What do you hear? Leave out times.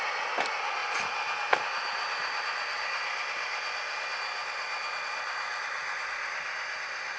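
Tsunami sound decoders in two HO-scale Atlas GP40 model diesels playing the sound of an EMD turbocharged diesel engine through small onboard speakers: thin.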